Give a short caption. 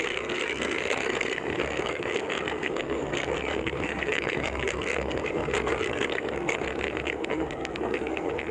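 Steady road and wind noise from riding a bicycle on a city street, with a constant patter of small rattles and clicks from the bike-mounted camera shaking over the pavement.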